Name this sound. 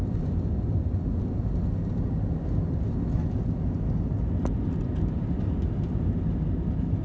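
jet airliner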